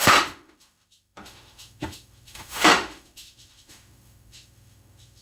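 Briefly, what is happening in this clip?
A large kitchen knife chopping through a small watermelon and striking a plastic cutting board.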